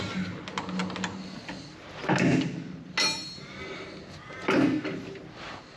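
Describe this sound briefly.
Metal knocks and clinks as a lathe's four-jaw chuck is turned and set by hand.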